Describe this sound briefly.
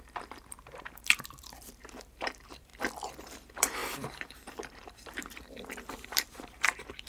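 Close-miked chewing of sauce-glazed grilled freshwater eel and a raw green chili pepper: a steady run of wet mouth clicks and crunches.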